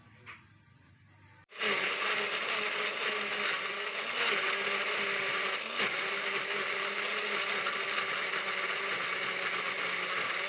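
Small electric blender running steadily, grinding tomatoes and shallots with a little water into a pink puree. It starts abruptly about one and a half seconds in and cuts off abruptly near the end.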